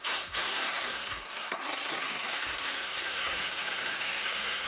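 Cordless drill on its high-speed setting, boring out a hole in a Miata rear knuckle from 9/16 to 5/8 inch. A couple of short bursts at the start, then a steady run.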